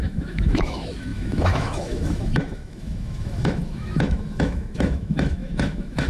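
Knife chopping roast meat on a cutting board: a few scattered strikes, then a steady run of chops at about two and a half a second through the second half.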